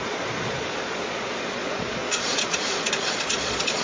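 Steady hiss of airflow and air conditioning on a Boeing 737NG flight deck on final approach with the gear down. Faint, irregular clicks join in about halfway through.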